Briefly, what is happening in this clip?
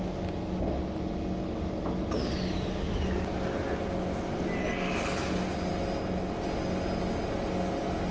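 Interior of an SMRT C151 metro train with PMSM traction motors, slowing to a stop at a station platform.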